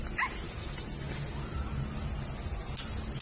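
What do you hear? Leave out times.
Sharp, short chops of a machete blade striking a bamboo stake.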